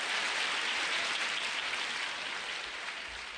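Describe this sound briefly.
Audience applauding the close of a crosstalk performance.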